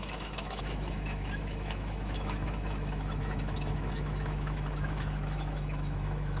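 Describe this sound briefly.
Komatsu D20A crawler bulldozer's diesel engine running steadily while its steel tracks and the stone clank and rattle constantly.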